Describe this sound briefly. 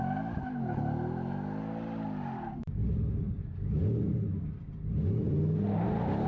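A 2023 Ford F-150 Raptor R's supercharged V8 doing a burnout: it revs up and down again and again while the tyres spin and squeal.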